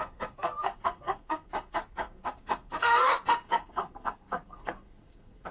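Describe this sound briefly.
Flock of domestic chickens clucking.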